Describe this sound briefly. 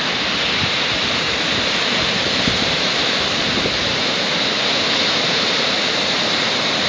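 Lake waves breaking on a sandy shore in a steady wash, with wind.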